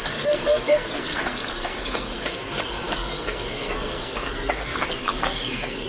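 Mixed wild birdsong with many short high chirps and whistles. A low three-note call sounds twice, about half a second in and again near the end.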